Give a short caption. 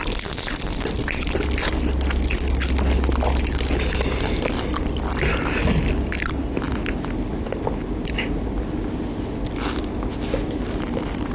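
Close-miked crackling and crunching of crispy battered fried cempedak fritters being torn apart by hand and eaten.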